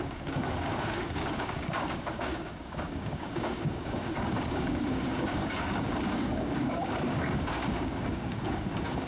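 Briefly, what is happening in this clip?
Heavy diesel machinery running steadily.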